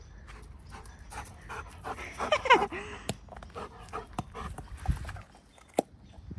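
Golden retriever puppy panting, with a few short sharp clicks and a louder pitched sound about two seconds in.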